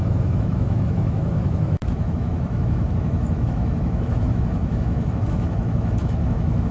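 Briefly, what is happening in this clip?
Semi-truck engine and road noise heard from inside the cab while driving at highway speed.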